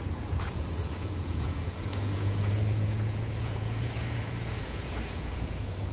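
A low engine hum drifting past. It swells from about two seconds in and fades again near the end, over a steady low rumble.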